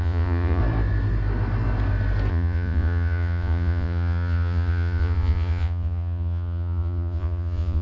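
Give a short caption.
Small shrimp trawl boat's engine running steadily.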